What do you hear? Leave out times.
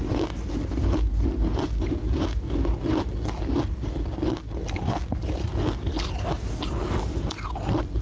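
Soft shaved ice being chewed close to a lapel microphone.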